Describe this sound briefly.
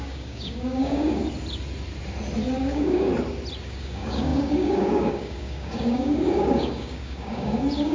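Holstein dairy cattle mooing repeatedly.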